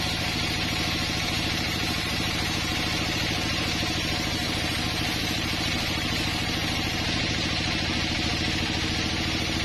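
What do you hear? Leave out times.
Band sawmill running steadily as its vertical blade rips a pine board lengthwise: an even machine drone with a constant high hiss from the cut.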